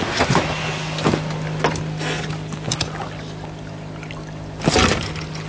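Water sloshing and pouring around a fishing boat, with small knocks and one louder rush of water about four and a half seconds in, over a steady low hum.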